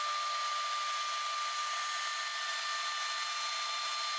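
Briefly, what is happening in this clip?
A quieter steady machine hum.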